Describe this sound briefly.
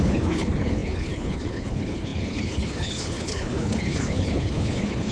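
Wind rumbling on the microphone over steady sea surf.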